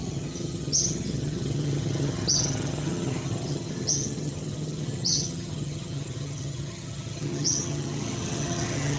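Short high chirps repeating about every one and a half seconds, over a steady low hum and held low tones.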